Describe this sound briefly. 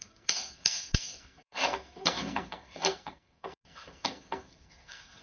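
Metal spoon scraping and clinking against an aluminium kadai in quick, irregular strokes as cooked broken-wheat upma is stirred and turned.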